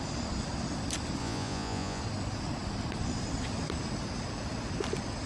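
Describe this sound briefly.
A few scattered sharp clicks.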